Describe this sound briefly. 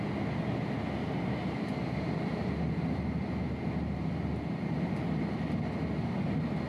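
Tohoku Shinkansen train running at high speed, heard inside the passenger car.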